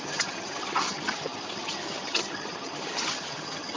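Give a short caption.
Dry leaf litter crackling and rustling as a macaque's hand sweeps through it while foraging. A few faint crackles are scattered through.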